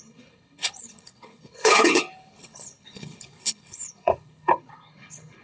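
A stainless steel bowl clinking and knocking as it is handled by a stone grinding mortar. The loudest clatter comes about two seconds in, with two short ringing taps a little after four seconds.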